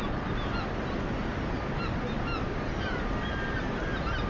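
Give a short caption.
A flock of birds calling, many short calls overlapping and repeating over a steady background hiss.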